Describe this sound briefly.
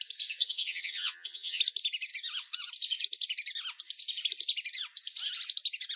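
A flock of whistling ducks calling.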